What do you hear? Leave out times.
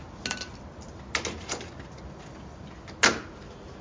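Scattered light clicks and knocks of metal as the aluminum frame of a sliding glass door panel and small parts are handled at its corner, about six in all.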